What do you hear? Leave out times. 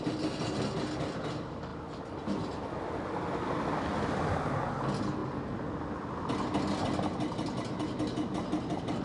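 Excavator-mounted hydraulic breaker hammers pounding concrete in rapid blows over the steady running of the excavators' diesel engines.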